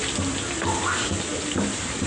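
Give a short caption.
A pastry-wrapped potato patty deep-frying in hot oil, with a steady faint sizzle and irregular sharp crackles. A wooden slotted spoon stirs and splashes the hot oil over its top.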